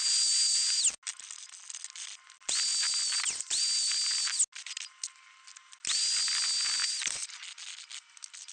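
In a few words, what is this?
grinder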